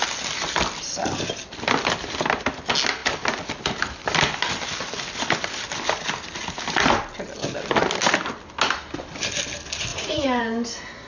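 Paper gift bags, tissue paper and candy packaging rustling and crinkling as they are handled, with irregular crackles and a few light knocks on the table.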